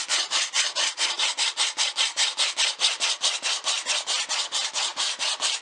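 Small hand rasp from a fill-stick repair kit scraped quickly back and forth over a hardened wax-and-epoxy fill on a mahogany surface, about six even strokes a second. It is shaving off the fill material standing above the surface to level the repair flush.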